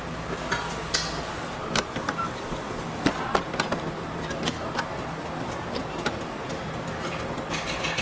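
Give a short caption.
Steady street and traffic hum around a waffle stand, with scattered sharp metallic clicks and clinks from the waffle irons and their metal counter.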